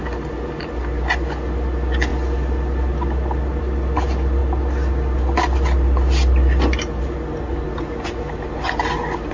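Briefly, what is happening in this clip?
Small plastic clicks, taps and handling rustle at irregular intervals as plastic prying tools are pushed in between a model train car's plastic body shell and its chassis to unclip the body. A steady low hum runs underneath.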